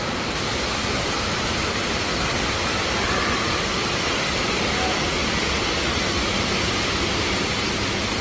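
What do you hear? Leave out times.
Hundreds of split-flap display flaps, reused from an old airport flight-information board, flipping over together in a dense, steady flapping clatter.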